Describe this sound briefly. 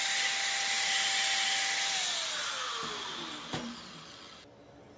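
Angle grinder with a thin cutting disc cutting into a steel rod clamped in a bench vise.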